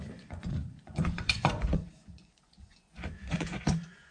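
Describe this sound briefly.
Short hissing blasts of aerosol cleaner sprayed through a straw into the passages of a disassembled small-engine carburetor, to clear and check its jets for clogs: about eight blasts in all, four of them in quick succession.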